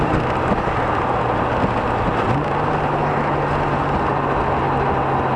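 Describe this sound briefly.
Honda Gold Wing GL1500's flat-six engine running at road speed under heavy wind and road rush.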